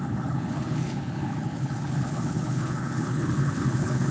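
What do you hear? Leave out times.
Pit Boss pellet grill running with a steady hum from its combustion fan, while raw burger patties are laid on the hot grates and sizzle.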